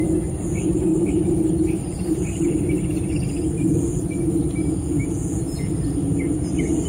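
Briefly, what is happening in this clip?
Outdoor ambience: scattered bird chirps over a steady high insect drone and a low steady hum.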